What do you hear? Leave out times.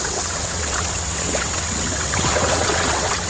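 Shallow river water flowing and lapping, with small splashes and sloshing as a snorkeler swims and wades through it.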